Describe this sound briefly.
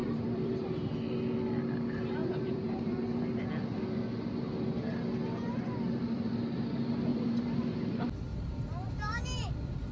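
Airliner cabin noise in flight.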